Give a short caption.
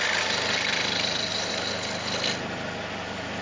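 Wood lathe running while a hand-held turning tool cuts the spinning boxwood, a steady scraping, shaving sound over the lathe's motor hum.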